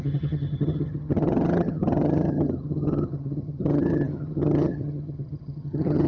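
Sport motorcycle engine revved in repeated surges while riding, its pitch rising and falling with each rev.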